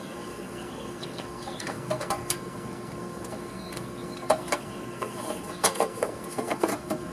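Clicks and metallic knocks of an outdoor air-conditioner disconnect box being handled: the disconnect block pushed back in to restore power and the metal cover snapped shut, the loudest knock near the end. A steady hum runs underneath.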